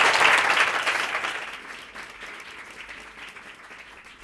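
Audience applauding, loud at first, then dying away over the next few seconds to a few scattered claps.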